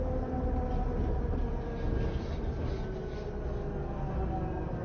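Ikarus 412GT trolleybus's electric traction drive whining in several tones that slowly fall in pitch, over a steady low rumble of the vehicle running.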